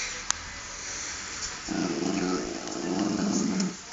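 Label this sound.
dog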